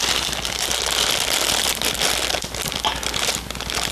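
Toy packaging crinkling and rustling as it is handled, with a few small clicks.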